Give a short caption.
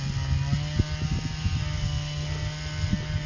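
Wind buffeting the microphone in irregular low thumps, over a steady low motor drone from an engine running somewhere on the ice.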